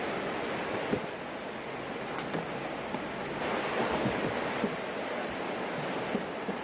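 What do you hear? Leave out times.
Steady, even rushing noise of heavy typhoon rain and floodwater, with a few small knocks.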